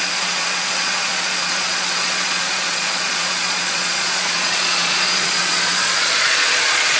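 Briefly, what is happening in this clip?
Vacuum cleaner running steadily.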